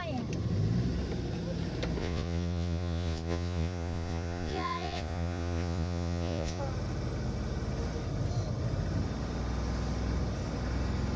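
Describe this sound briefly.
Suzuki Mehran's small three-cylinder petrol engine running steadily, heard from inside the cabin.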